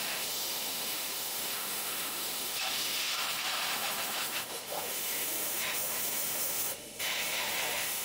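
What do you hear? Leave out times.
Airbrush spraying paint: a steady hiss of air, broken by several short pauses where the trigger is let off, with a few louder passes.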